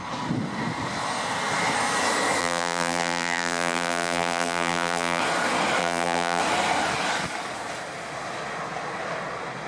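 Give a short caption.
LNER Class 801 Azuma electric train passing at speed.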